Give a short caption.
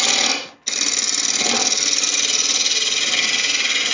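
Carbide roughing tool cutting into a bowl blank spinning on a wood lathe, rough-turning the outside and taking off the high spots: a loud, steady hiss of shavings being cut.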